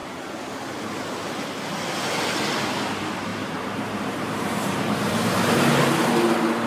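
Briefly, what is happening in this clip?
Road traffic passing close by.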